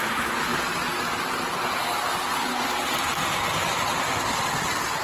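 Three-rail model train, a New Haven electric locomotive pulling passenger cars, running along the track with a steady rolling whirr of wheels and motor, easing off a little near the end as it moves away.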